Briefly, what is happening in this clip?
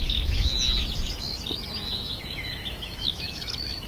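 Lark singing.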